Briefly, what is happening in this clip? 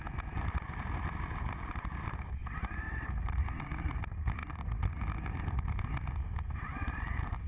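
RideMakerz toy RC car driving on a hardwood floor, heard from a camera mounted on the car: its electric motor and gears whining and the chassis rattling over the boards. Loud and continuous, dropping away briefly a few times as the car stops or slows.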